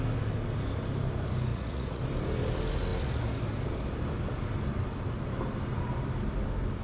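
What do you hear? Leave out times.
Shopping-street ambience heard while walking: a steady low rumble and general din.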